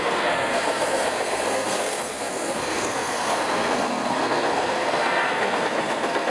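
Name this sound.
freight train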